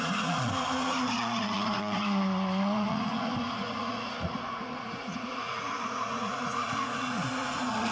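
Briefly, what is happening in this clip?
Rally car drifting in continuous circles, its engine held at high revs the whole time with its pitch dipping briefly a few times, over the steady squeal and hiss of spinning tyres.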